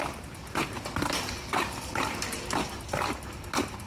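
Footsteps on an asphalt street at a steady walking pace, about two steps a second.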